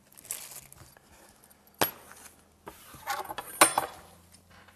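Microphone accessories being handled and set down on a table: a sharp click about two seconds in, then a short cluster of clicks and clinks near the four-second mark.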